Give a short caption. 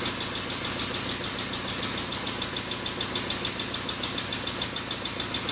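Air-powered hydraulic pump running with a fast, even pulse as it drives an 8-ton hydraulic ram pushing a keyway broach through a steel roller die.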